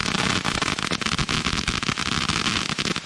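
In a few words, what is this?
fireworks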